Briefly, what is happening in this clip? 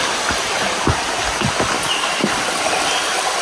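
Creek water running steadily.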